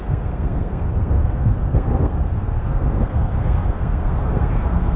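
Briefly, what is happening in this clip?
Wind blowing across the microphone: a steady, low rumbling rush that swells and eases a little.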